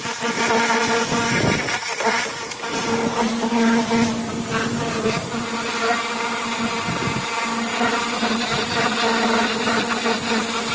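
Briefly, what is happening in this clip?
Pressure washer running: a steady pitched drone from its pump and motor, with the hiss of the water jet spraying the stainless-steel machine, swelling and easing as the lance moves.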